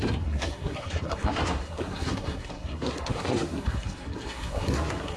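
Water slapping and lapping unevenly against the hull of a small fishing boat, under a low wind rumble on the microphone.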